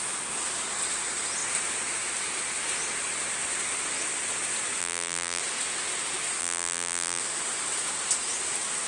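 Steady hiss of rain and floodwater running off, with a thin, steady high-pitched drone above it.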